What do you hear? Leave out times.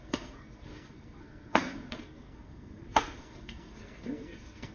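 Badminton racket strings striking a shuttlecock during rallies.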